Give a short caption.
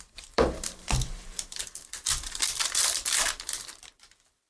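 Trading-card pack being handled and opened: two knocks on the table.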